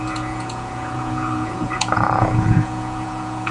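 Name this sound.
computer mouse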